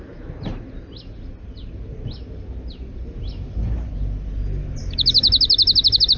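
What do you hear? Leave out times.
Male canary singing.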